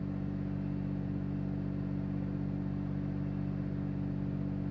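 Steady machine hum at an even pitch, made of several fixed low tones with no rise or fall.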